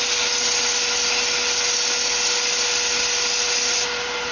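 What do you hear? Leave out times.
A wood lathe winding down, its motor whine falling in pitch.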